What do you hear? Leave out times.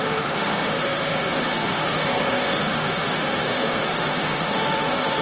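Wabeco D6000 lathe drive running at about 3,000 motor rpm, spindle near 3,100 rpm: a 3 kW three-phase motor on a frequency inverter turning the spindle through belts and the countershaft. It makes a steady whir with several high-pitched whining tones.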